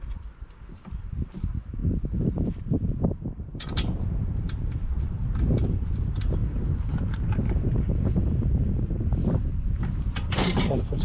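Wind rumbling on the microphone, with scattered light clicks and taps of bolts and a steel body panel being handled.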